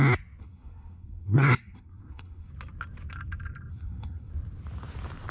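Duck call blown twice at close range: two loud, brief quacks about a second and a half apart. Faint clicks and rustling from the reeds follow.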